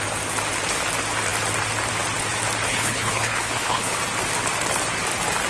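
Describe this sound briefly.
Steady hiss of rain falling on the surface of a wide, fast-flowing river.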